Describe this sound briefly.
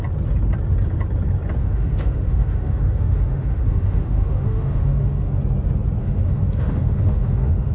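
Steady low rumble of a Kenworth T680 semi truck's engine and tyres, heard from inside the cab while driving.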